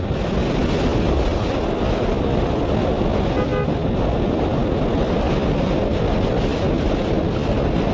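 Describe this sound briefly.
Steady wind rush on the camera microphone mixed with engine and road noise from a Yamaha R15 V3 motorcycle riding at speed, with no change in pace.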